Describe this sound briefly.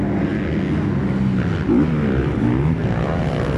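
Several motocross bikes racing round a dirt track, their engines revving up and down and overlapping as the riders accelerate, shift and brake for corners.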